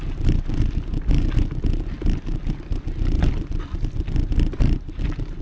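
Mountain bike riding a dirt and gravel forest trail: a heavy rumble of wind on the microphone, with the tyres and bike knocking and rattling over stones throughout.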